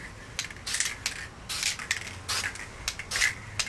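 Aerosol spray-paint can sprayed in about ten short, irregular bursts of hiss while laying a light coat of paint.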